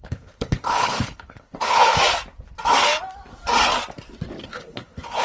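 Hand tool scraping across a gritty cement-and-dirt surface in strokes about a second apart: four long scrapes, then two shorter ones near the end.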